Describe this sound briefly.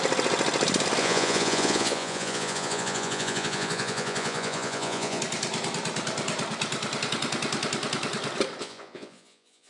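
Briggs & Stratton Intek 15.5 HP OHV single-cylinder 500 cc mower engine starting for the first time with no choke.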